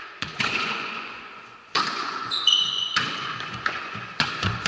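Volleyball rally in a reverberant sports hall: a series of sharp slaps and thuds as the ball is struck by hands and forearms, the loudest about two seconds in, with a few short high squeaks in the middle.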